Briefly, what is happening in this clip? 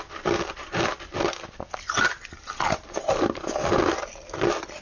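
Shaved ice coated in matcha milk powder being bitten and chewed close to the microphone.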